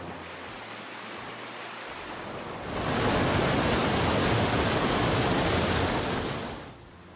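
Mountain stream rushing and splashing over rocks in small cascades. A steady rush that gets much louder about three seconds in and drops back to a softer rush near the end.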